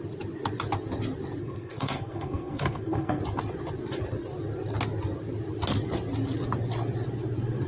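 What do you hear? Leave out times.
Replacement keyboard of an HP ProBook laptop being pressed down by hand to seat it, its keys and frame clicking irregularly as it snaps into place.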